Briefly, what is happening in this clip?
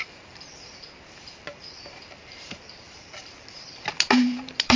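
Machete chopping into green bamboo.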